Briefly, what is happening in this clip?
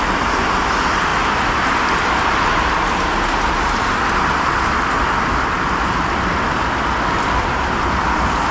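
Steady city street traffic and road noise, heard from a bicycle riding through town.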